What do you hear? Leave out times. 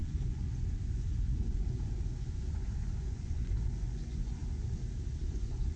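Steady low rumble: the distant engine of a New Holland T4.110 tractor floating across a pond, mixed with wind on the microphone.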